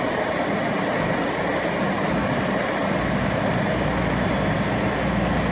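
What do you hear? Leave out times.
Diesel engines of fire apparatus running steadily at the fire scene, a constant rumble with a steady low hum.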